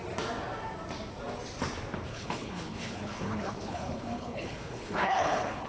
Colegio Pinillos, Bolívar, Colombia - Pinillos
Students prepare for finishing their day at the courtyard of old-time Colegio Pinillos